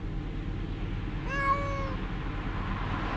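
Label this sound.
cat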